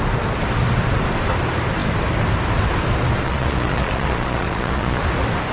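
Steady rush of creek water running over riffles.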